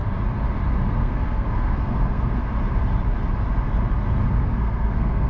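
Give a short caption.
Steady road noise heard from inside a moving car: a low tyre and engine rumble at cruising speed, unchanging throughout.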